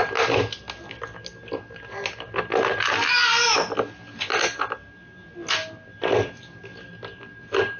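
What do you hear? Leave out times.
Plastic speedometer (instrument cluster) housing being taken apart by hand and with a screwdriver: irregular clicks and knocks of the screwdriver and plastic case as the screws come out and the cover is lifted off.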